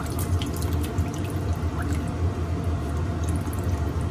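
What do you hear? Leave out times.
Kitchen tap running into a plastic basin of shredded lotus rootlets as they are rinsed by hand.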